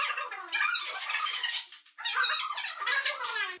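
Duct tape being pulled off the roll with a loud screeching rip, in two long pulls with a short break about halfway, as a layer is wound around a person on a chair.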